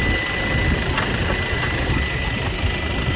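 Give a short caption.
Toyota Hilux pickup engine idling steadily with a low rumble and an even hiss over it.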